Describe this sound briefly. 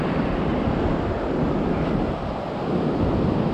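Ocean surf washing over the shallows around the legs, a steady rush of water with wind rumbling on the microphone.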